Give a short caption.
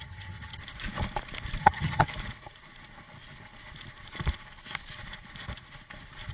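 Mountain bike descending a rough dirt trail at speed: tyres rumbling over dirt and roots while the bike rattles and knocks over the bumps, with louder rough patches on the bumpier sections.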